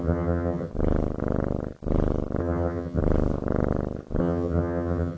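A cat purring softly and continuously, rising and falling with each breath about once a second.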